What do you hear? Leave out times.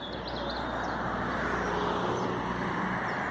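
A car passing by.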